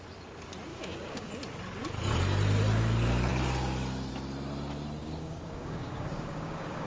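A car engine comes in loud about two seconds in, its note sinking slowly in pitch and fading as the car slows, with a few light clicks before it.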